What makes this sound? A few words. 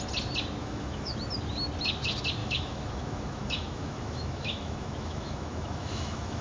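bird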